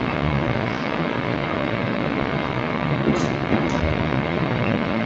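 Steady room hiss and low hum as a marker draws lines on a whiteboard, with two brief faint high squeaks about three and three and a half seconds in.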